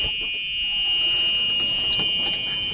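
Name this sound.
reverse buzzer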